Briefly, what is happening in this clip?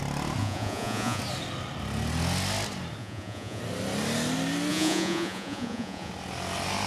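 Several sport quad bikes driving past one after another, their engines revving up in rising pitch sweeps as they accelerate away.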